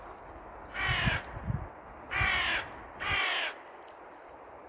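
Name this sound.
crow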